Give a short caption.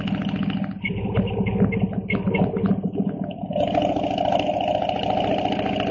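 A Harley-Davidson motorcycle engine running at road speed, heard from a camera mounted on the bike.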